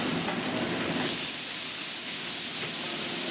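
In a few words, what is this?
griddle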